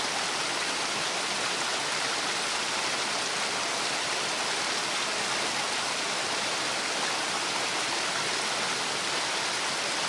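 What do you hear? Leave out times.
Steady rush of high floodwater pouring over a river weir, an even roar of whitewater.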